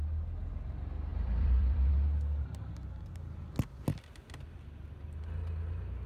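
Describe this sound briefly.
Low engine rumble of old heavy tractor-trailers, a Ford L-series and a Mack MB cab-over, pulling past, heard muffled from inside a car.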